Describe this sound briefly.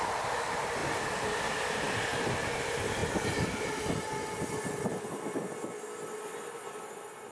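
Intermodal container freight train passing at speed.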